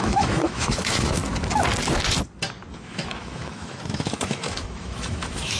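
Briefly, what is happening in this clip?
Two ferrets play-fighting in a wire-panel cage: scuffling and clattering against the wire, with short dooking sounds and a couple of brief hisses.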